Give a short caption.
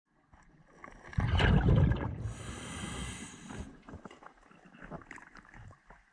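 Scuba diver breathing through a regulator underwater.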